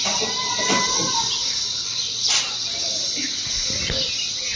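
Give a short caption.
Forest ambience: a steady high drone of insects.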